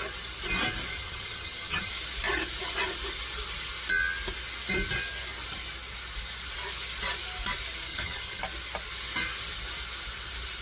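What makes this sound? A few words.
frying meat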